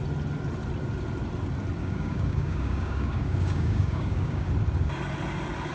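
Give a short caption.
Steady street traffic noise, with vehicle engines running on the road.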